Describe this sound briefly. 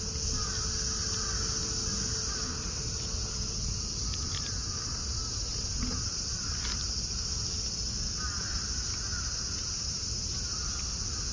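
Steady, high-pitched insect chorus.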